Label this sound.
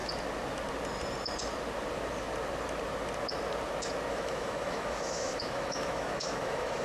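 bird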